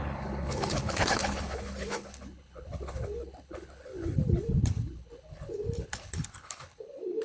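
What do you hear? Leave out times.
Domestic pigeons cooing in repeated wavering calls.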